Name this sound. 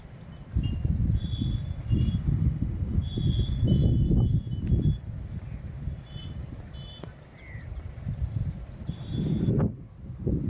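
wind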